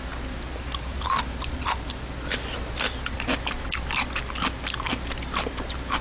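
A person chewing soft rice cakes and dumplings from rice cake soup (tteokguk) close to the microphone, with irregular wet smacking clicks from the mouth.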